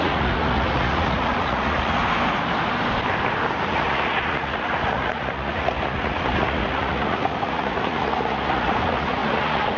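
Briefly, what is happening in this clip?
Steady jet engine roar from airliners moving on the airfield, with wind on the microphone.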